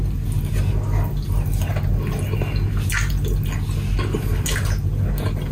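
Wet, sticky sounds of hands tearing apart saucy grilled chicken and of eating it: scattered soft smacks and squishes, a couple of sharper ones about two and a half and four and a half seconds in, over a steady low hum.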